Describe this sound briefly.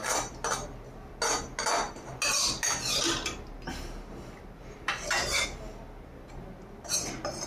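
A metal spoon scraping and clinking in a small black wok, in many short, irregular strokes, as excess oil is spooned off the fat.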